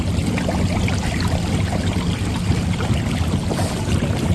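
Electric trolling motor pushing a kayak: water washing and trickling along the hull over a steady low hum.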